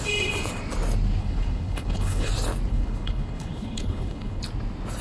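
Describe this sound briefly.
Eating from a porcelain rice bowl: chopsticks shovelling and scraping rice into the mouth in a few short bursts, with light clicks of chopsticks on the bowl and chewing.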